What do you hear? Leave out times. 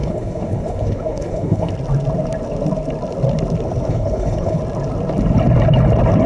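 Underwater sound picked up through a camera housing: a steady low hum, with a diver's exhaled scuba-regulator bubbles gurgling and rumbling past a few times.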